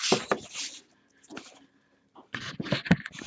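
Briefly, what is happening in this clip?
Cardboard card box being handled, pulled from its larger outer box.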